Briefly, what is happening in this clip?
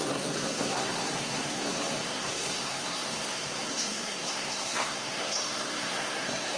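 Steady outdoor background noise.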